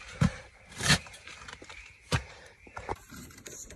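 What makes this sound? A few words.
handling noise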